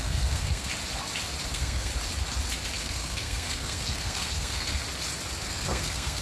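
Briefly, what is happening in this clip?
Steady rain falling on the ground, an even hiss of drops throughout.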